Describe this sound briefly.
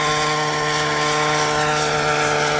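Radio-controlled scale model Bell 47 helicopter flying, its engine and rotors making a steady high whine over a low hum.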